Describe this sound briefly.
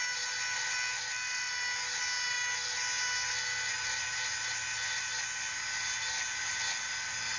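Dremel rotary tool with a diamond bit running at a steady high-pitched whine, grinding out a titanium nitride drill bit broken off inside a broken bolt in a transfer case output shaft.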